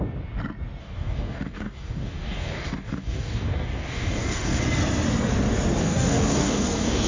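Twin-engine jet airliner passing low on landing approach: the engine noise swells over several seconds, carrying a high whine that slowly falls in pitch, then drops away near the end. A DSLR shutter clicks several times, singly, along with it.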